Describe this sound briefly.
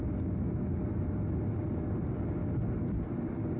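Airbus A220-100 (Bombardier CS100) takeoff roll heard from a cabin seat over the wing: its Pratt & Whitney PW1500G geared turbofans at takeoff thrust give a loud, steady rush and rumble, with a steady hum running through it.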